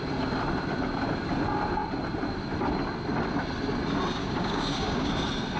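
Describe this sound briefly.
A log train pulled by geared steam locomotives rolls past close by, with a steady clatter of the log cars' wheels on the rails.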